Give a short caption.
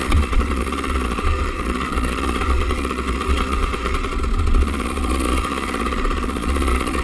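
Enduro motorcycle engine running as the bike is ridden along a dirt trail, the revs rising and falling with the throttle, under a heavy low rumble. A few sharp knocks from the rough ground come through now and then.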